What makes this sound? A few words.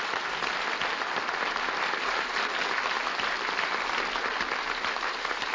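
applause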